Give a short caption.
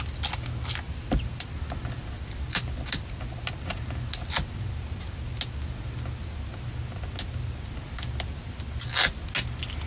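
Irregular small clicks, taps and crinkles of paper handling: red release liners being peeled off strips of foam tape stuck to the back of a die-cut cardstock coral, with a few louder clusters of crackling.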